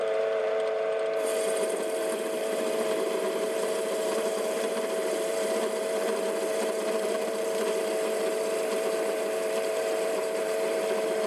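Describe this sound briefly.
TV16 lathe running steadily with a whine, turning a duralumin blank.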